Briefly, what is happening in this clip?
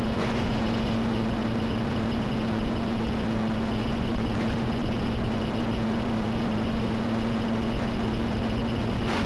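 Loud, steady static hiss with a constant low hum from the audio channel of an analog 5.8 GHz FPV video link, broken by brief crackles where the radio signal glitches.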